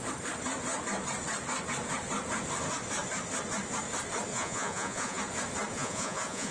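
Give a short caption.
A small gold ore processing plant running steadily: a vibratory feeder and belt conveyor carrying crushed ore. The sound is a steady mechanical drone with a fast, even pulse.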